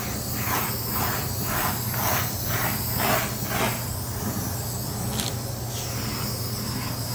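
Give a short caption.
Handheld torch hissing steadily over wet epoxy resin, pulsing rhythmically as it is swept back and forth to pop surface bubbles.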